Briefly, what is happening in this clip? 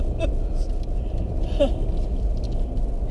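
Steady low rumble of a car's engine and tyres on the road, heard from inside the moving car's cabin.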